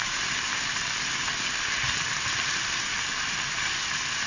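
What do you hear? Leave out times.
Chopped onions sizzling steadily in hot oil with a little water in a stainless steel pan. A wooden spatula stirs them, giving a few light clicks and scrapes against the pan.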